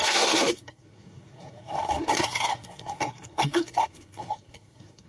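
Handling noises as a small DC motor with a plastic fan blade on a wooden stick is fitted into a cardboard box: two short rustling, scraping bursts, then a few light knocks and clicks. The motor is not running.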